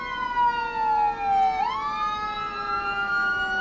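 Siren wailing: its pitch falls slowly for about two seconds, then climbs again, with a second, steadier drifting tone underneath.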